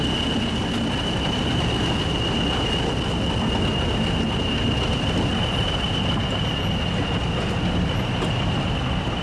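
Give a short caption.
English Electric Class 40 diesel locomotive D335 running past with a train of coaches: a dense, steady rumble from the engine and wheels, under one steady high whistle typical of a Class 40's turbochargers.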